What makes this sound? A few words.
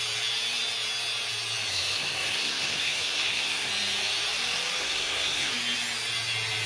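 angle grinder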